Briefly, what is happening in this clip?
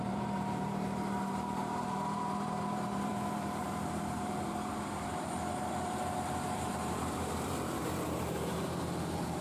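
Diesel engines of old, heavily loaded Mitsubishi Canter sand dump trucks pulling hard uphill through loud 'umplung' exhausts, a steady, heavy running whose pitch shifts slowly as the trucks climb.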